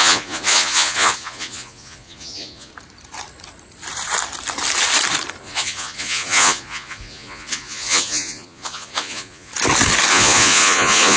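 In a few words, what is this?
rustling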